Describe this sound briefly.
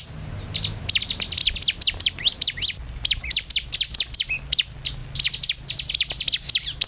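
Bar-winged prinia (ciblek) singing loudly.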